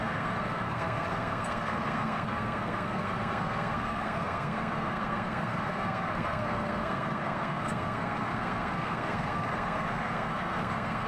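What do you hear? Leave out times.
An RNLI inshore lifeboat's engines running steadily at idle, with no change in pitch or level.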